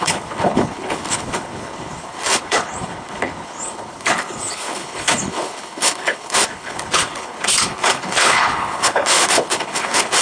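Pneumatic nail gun firing nails into new timbers on a shed floor: a series of sharp shots, irregularly spaced about a second or so apart. The loudest comes near the end and is followed by a short hiss of air.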